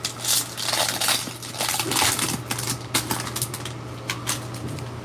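A Panini Prizm basketball card pack's foil wrapper crinkling and being torn open by hand: a run of irregular crackles, with the loudest rip about one and a half seconds in.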